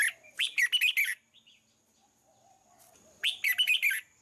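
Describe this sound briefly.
Red-whiskered bulbul singing.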